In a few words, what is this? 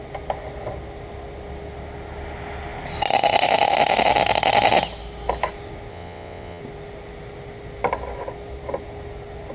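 arc welder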